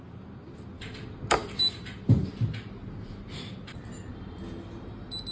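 A few knocks and taps about one and a half seconds in, then near the end a quick run of short, high-pitched beeps from the ceiling fan's controller as the remote's Wi-Fi button is long-pressed: the signal that the fan has entered Wi-Fi pairing mode for the Tuya app.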